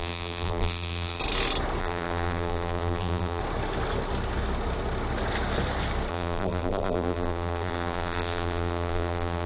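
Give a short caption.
Fishing reel being wound in to bring up a hooked fish.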